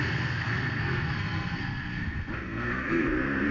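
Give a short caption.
250 cc four-stroke motocross bike engine being raced hard, its revs repeatedly rising and falling as the rider works the throttle and gears over the track.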